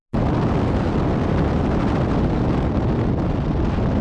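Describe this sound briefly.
Steady rumble of wind buffeting the microphone and tyre-and-road noise from a camera riding outside a vehicle at highway speed.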